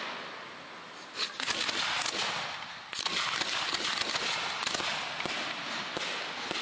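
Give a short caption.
Professional 1.3G display fireworks going off.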